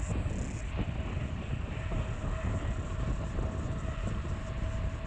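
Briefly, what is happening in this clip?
Wind rushing over a handlebar-mounted camera's microphone on a fast mountain-bike descent, a heavy, buffeting rumble, with the tyres rolling on the asphalt and a faint steady hum.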